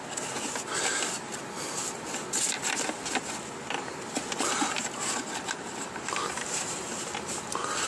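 Hands working among wires and a battery hold-down strap in a snowmobile engine bay: scattered light clicks, taps and rustles of plastic and cable.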